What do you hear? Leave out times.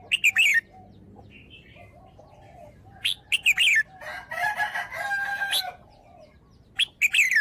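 Red-whiskered bulbul singing.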